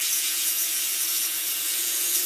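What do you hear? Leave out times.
Wood lathe turning a long wooden spindle, a hand-held turning chisel scraping and cutting into the spinning wood with a steady motor hum underneath.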